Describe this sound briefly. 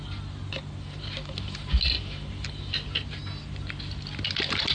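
Scattered light clicks and taps of small plastic objects being handled and set down on a tiled floor.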